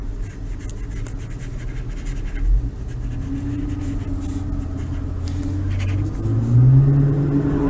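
A truck engine driving by: a low drone that builds from about three seconds in and rises in pitch about six and a half seconds in. A soft scratch of a brush on paper runs underneath.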